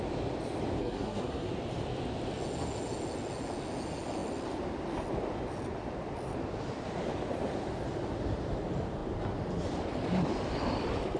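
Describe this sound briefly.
Ocean surf washing and breaking against shore rocks: a steady rumbling wash of water.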